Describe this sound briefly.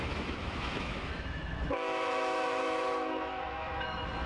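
Freight train rolling past, the wheels rumbling and clattering over the rails.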